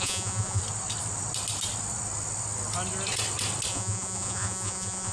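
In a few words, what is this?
hand winch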